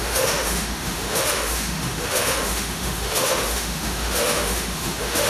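Multihead-weigher vertical form-fill-seal packing machine running, repeating a short mechanical clack with a hiss about once a second as each sealed bag is made and dropped.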